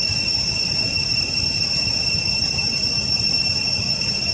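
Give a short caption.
Cicadas droning in one steady, unbroken high-pitched whine, over a constant low rumble.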